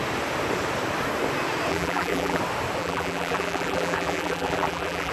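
Steady rush of surf washing onto a sandy beach, mixed with wind rumbling on the phone's microphone.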